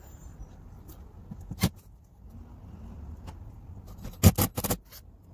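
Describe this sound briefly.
Sharp clicks and knocks of a round car speaker being pressed and fitted into a Ford Escape's bare front door panel.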